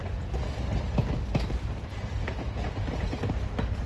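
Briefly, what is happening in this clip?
Passenger coaches of an excursion train rolling past.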